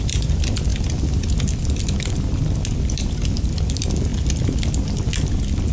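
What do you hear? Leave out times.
Wood logs burning in an open fireplace.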